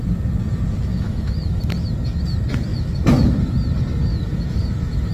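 Freight train boxcars rolling past: a steady low rumble of wheels on rail, with a few sharp clicks and one louder bang about two and a half seconds in. A faint high chirping repeats a few times a second throughout.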